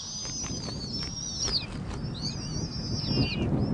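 High, thin bird calls, wavering and repeated again and again, over a low rumble that swells briefly about three seconds in.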